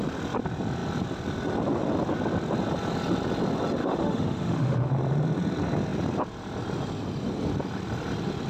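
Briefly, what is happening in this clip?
Vehicle engine running steadily under wind and road noise while travelling along a rough concrete road, with a few sharp knocks.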